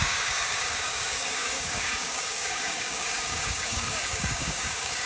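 Steam hissing steadily from Bulleid Merchant Navy class locomotive 35018 'British India Line', escaping around its front end and cylinders, over a faint uneven low rumble.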